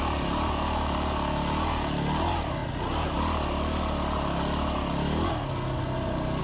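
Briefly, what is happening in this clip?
Dirt bike engine running on a dirt trail ride, its pitch rising and falling with the throttle as the rider accelerates and eases off.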